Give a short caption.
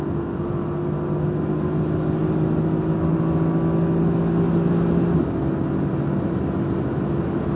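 Mercedes-AMG GT S's twin-turbo 4.0-litre V8 under full-throttle acceleration from a launch-control start, heard from inside the cabin. The engine note climbs and drops back at five upshifts of the seven-speed dual-clutch gearbox, the shifts coming further apart.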